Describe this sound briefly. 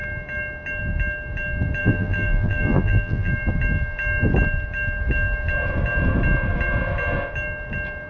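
Level-crossing warning bell ringing steadily, with wind gusting on the microphone.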